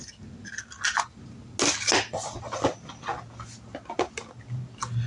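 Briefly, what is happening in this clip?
Handling and opening of a foil-wrapped chocolate surprise egg and its plastic toy capsule: scattered small clicks and crinkles.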